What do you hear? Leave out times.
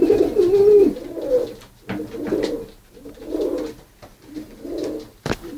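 Horseman pouter pigeons cooing over and over, low coos in short runs with brief gaps between.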